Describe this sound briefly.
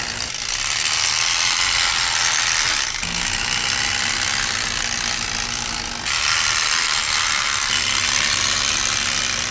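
Spring-driven clockwork motor of a tinplate Kovap Porsche toy tractor running, its gear train giving a steady, fast ratcheting whir that breaks off briefly a few times.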